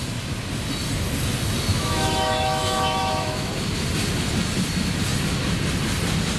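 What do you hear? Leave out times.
Union Pacific SD9043MAC locomotive's air horn sounding a series of blasts at a grade crossing.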